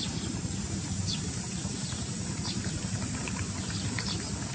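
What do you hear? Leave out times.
Snails frying in a wok: a faint steady sizzle with scattered small crackles and pops, over a steady low rumble.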